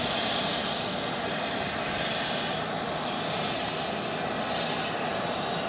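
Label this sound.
jet engine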